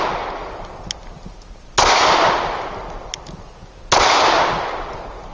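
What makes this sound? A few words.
pistol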